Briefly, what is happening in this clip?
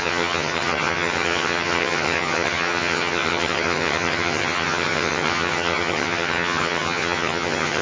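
Torrential rain pouring down, with floodwater rushing along the street. The two blend into one steady, loud rush of noise.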